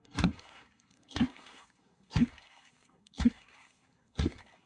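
Catfish clonk struck into the water five times, about once a second, each stroke a low plop with a splash. This is clonking, the call used to draw wels catfish up toward the bait.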